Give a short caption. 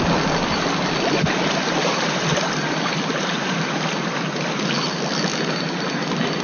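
River water flowing and lapping at the bank, a steady hiss.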